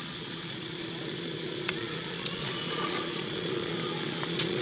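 A low, steady engine hum, likely a passing vehicle, that grows slowly louder, with a few sharp clicks.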